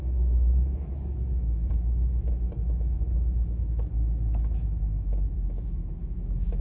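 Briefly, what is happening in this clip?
Car engine idling with a steady low rumble, heard from inside the cabin.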